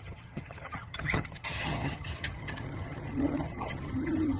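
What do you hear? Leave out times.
Clicks and knocks from a bicycle and its dog trailer.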